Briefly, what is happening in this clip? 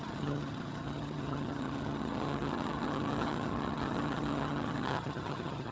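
Single-cylinder four-stroke ATV engine running on a dirt trail ride.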